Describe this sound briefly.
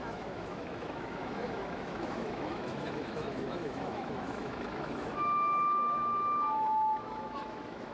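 A loud two-note signal over a steady murmur of crowd chatter, a shipyard signal in the ship-launch sequence.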